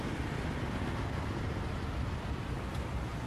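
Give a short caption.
Road traffic.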